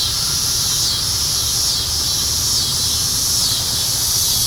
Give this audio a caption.
Cicadas in Kansas USA